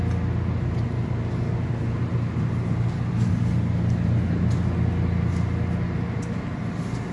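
Steady low mechanical hum with a few faint ticks, like a fan or motor running in the background.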